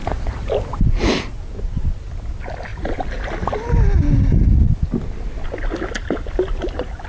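A hooked bass splashing at the water's surface beside a fishing kayak as it is brought in and netted, with scattered knocks and clicks of gear against the hull and a louder bump about three and a half seconds in.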